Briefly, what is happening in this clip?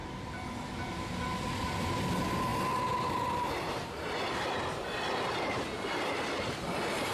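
EF200 electric locomotive hauling a long container freight train past at speed.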